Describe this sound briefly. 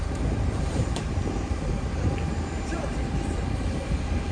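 City street ambience.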